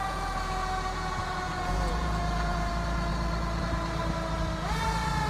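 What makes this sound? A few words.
fire truck siren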